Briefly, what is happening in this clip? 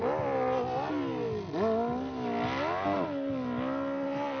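Open-class hill-climb motorcycle engine revving hard, its pitch climbing and dropping again and again as the throttle is opened and chopped.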